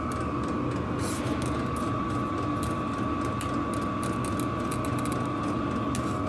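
VEVOR diesel air heater running: the blower's steady hum with a constant high whine, and a few sharp ticks from the fuel dosing pump, the clearest about three seconds in.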